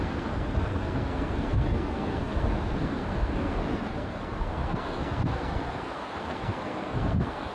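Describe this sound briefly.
Wind buffeting the microphone outdoors.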